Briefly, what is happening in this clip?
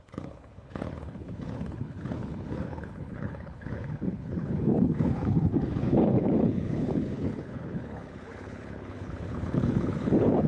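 1964 Norton Atlas 750's parallel-twin engine as the motorcycle rides past.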